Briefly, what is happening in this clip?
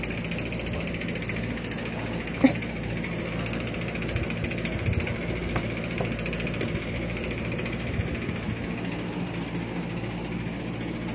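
Electric stand fan running steadily with a fast, even mechanical rattle and a low hum, and a few light knocks.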